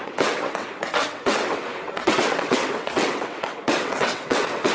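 Fireworks display: aerial shells bursting in quick succession, about two bangs a second, over a steady hiss and crackle.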